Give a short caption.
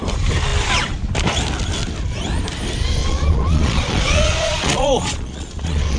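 Traxxas XRT 8S electric RC truck driven hard over grass: its brushless motor whines up and down in pitch with each throttle burst, over a constant rush of tyre and drivetrain noise.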